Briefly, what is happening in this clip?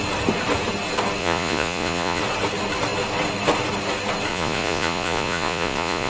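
Front-loading washing machine running.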